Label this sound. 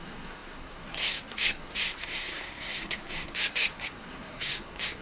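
charcoal drawing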